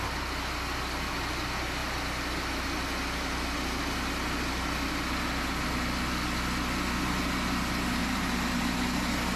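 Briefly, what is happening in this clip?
Cook's HD3238 hydraulic portable sawmill running steadily, its engine and hydraulics driving the saw head along the track.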